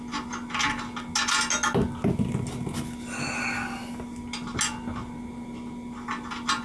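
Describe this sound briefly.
Small metal clicks and rattles as a washer and lock nut are fitted and turned onto a long steel cap screw through the swing frame pivot, in clusters of quick ticks.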